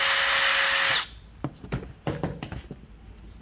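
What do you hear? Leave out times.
Milwaukee M18 cordless drill drilling out the rivets of a Ford C4/C6 neutral safety switch.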